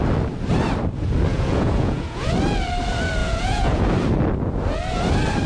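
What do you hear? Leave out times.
Brushless motors and propellers of a freestyle FPV quadcopter whining, the pitch rising and falling over and over with the throttle, with a few brief throttle cuts along the way. Rushing wind noise from prop wash and airspeed on the onboard camera's microphone.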